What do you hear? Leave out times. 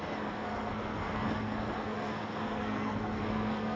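MK3 Toyota Supra's swapped 2JZ engine at full throttle, heard from inside the cabin.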